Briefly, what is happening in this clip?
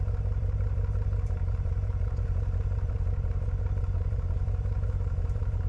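Jaguar F-Pace SVR's 5.0-litre supercharged V8 idling steadily, heard at the exhaust tips.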